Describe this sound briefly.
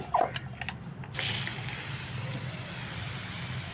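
A few clicks and knocks of handling.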